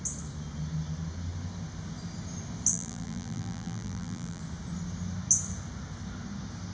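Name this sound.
bird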